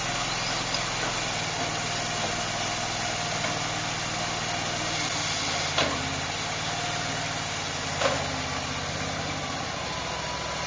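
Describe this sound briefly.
Mini loader's small engine running steadily under load.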